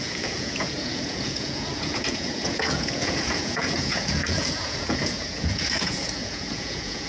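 Scattered light knocks and clicks as Etawa goat kids nose and push against the bamboo slats of their pen, irregular and a few seconds apart, over a faint steady background.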